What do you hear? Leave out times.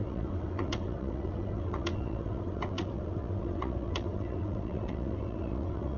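Scattered sharp clicks in small loose groups, buttons being pressed by hand, over a steady low hum and hiss.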